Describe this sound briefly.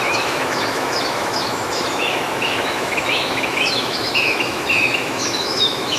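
Small songbirds chirping and singing without pause, many quick repeated notes, over a faint steady background noise.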